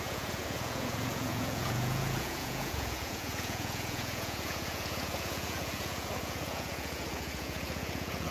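Motorcycle engine running at low speed as the bike is ridden through a shallow stony stream, revving up briefly about a second in, over the rush of stream water.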